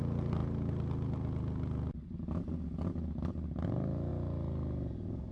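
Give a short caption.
KTM 1290 Super Duke R's V-twin engine, with an Austin Racing V3 150 mm exhaust, heard from the rider's position while riding, its note rising and falling with throttle and gear changes.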